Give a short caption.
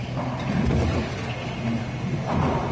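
Racquetball rally.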